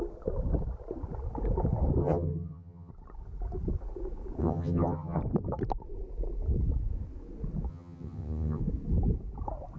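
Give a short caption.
Muffled underwater sound picked up by a submerged GoPro.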